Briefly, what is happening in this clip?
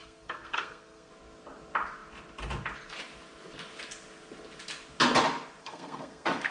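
Irregular small clicks, knocks and rattles of hands working a smart deadbolt lock and the door's fittings.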